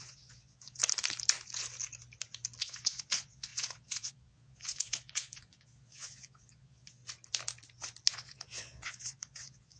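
Red glitter slime squeezed and stretched in the hands for ASMR, making a string of irregular sticky clicks and crackles.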